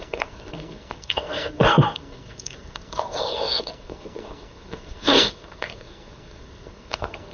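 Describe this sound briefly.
Close-miked chewing and biting of a man eating fish curry and rice by hand: soft, irregular wet mouth clicks and crunches.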